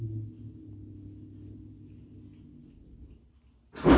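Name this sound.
thud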